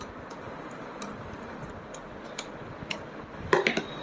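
Light metallic clicks and taps from the steel needle plate and slide plate being seated and handled on an old sewing machine's bed. There is a louder clatter of metal with a brief ring near the end, over a steady background hiss.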